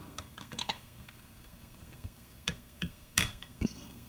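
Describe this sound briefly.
Irregular small metal clicks and clinks, with a few louder short knocks, from pliers and hands working on a circuit board inside a metal speaker chassis.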